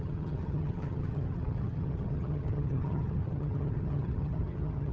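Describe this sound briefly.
Ferry's engine running with a deep, steady rumble.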